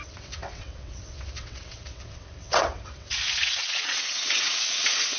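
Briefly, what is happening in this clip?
A cleaver chopping through a green-skinned squash on a cutting board: a few sharp knocks.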